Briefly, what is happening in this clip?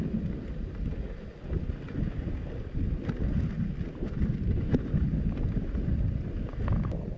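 Rumbling wind noise on the microphone of a camera riding a moving dog sled, mixed with the sled's runners sliding over packed snow, and a few brief knocks from bumps in the trail.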